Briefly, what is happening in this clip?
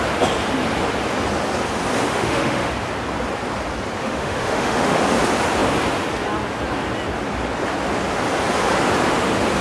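Small Black Sea waves washing onto a sandy beach.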